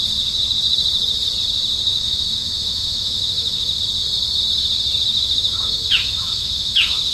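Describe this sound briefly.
Insects, crickets by the sound of it, droning steadily on one high pitch, while a bird gives short, sharply falling call notes.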